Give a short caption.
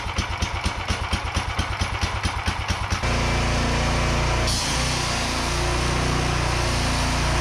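Petrol pressure washer's 13-horsepower engine comes in suddenly and runs with a rapid, even beat.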